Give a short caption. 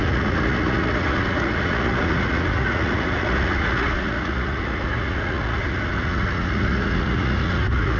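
Steady drone of a skydiving jump plane's engine and propeller, with wind rushing past the open door. It is broken by several abrupt cuts.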